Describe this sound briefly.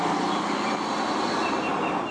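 Heavy MAN dump truck's diesel engine running steadily as the truck drives over gravel.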